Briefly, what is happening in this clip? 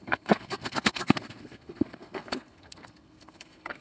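Clinks, clicks and rattles of hand tools on metal car parts during drivetrain removal.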